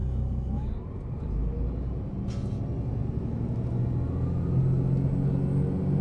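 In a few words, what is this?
bus engine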